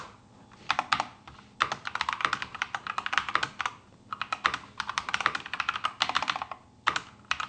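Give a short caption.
Typing on a full-size Keychron mechanical keyboard.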